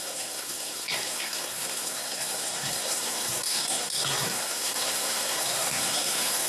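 Chicken liver masala frying and sizzling gently in a kadai, with a steady crackle. A few sharp clicks about halfway through come from the spatula against the pan.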